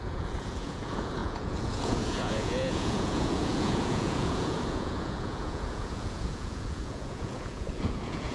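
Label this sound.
ocean surf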